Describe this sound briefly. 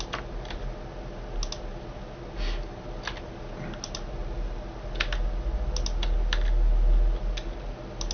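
Irregular computer keyboard keystrokes, scattered singly and in quick little runs, as hotkeys for resizing, moving and rotating a mesh in Blender are pressed.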